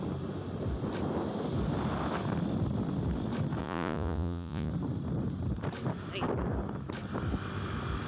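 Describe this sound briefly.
Wind buffeting a phone microphone on a moving motorcycle, with road and engine noise underneath.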